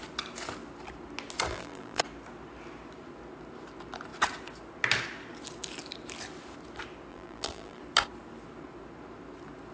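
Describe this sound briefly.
Slime being squished and pulled by hand: irregular wet clicks and pops, some in quick clusters, over a faint steady hum.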